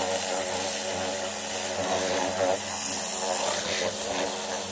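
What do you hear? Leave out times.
Greenworks Pro 3000 psi electric pressure washer running, its motor and pump giving a steady hum under the hiss of the turbo-tip water jet blasting a paint pan, with the level swelling and dipping a little.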